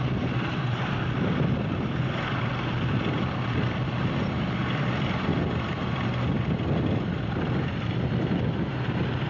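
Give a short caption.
Vehicle engines running with a steady low drone under a hiss of wind and road noise.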